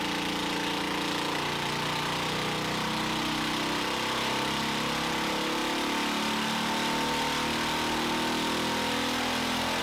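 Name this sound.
mini bike engine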